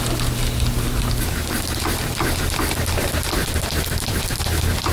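Handheld soft-tissue scraping tool worked over oiled skin on the upper back, giving an irregular run of small crackly clicks that starts about two seconds in and grows denser, over a faint low hum.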